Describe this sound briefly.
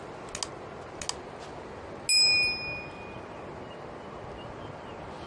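Two quick double clicks.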